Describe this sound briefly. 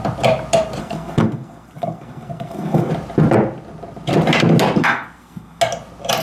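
Handling noise from a coiled AES audio cable and its XLR connectors being plugged in: irregular rustling and clicking.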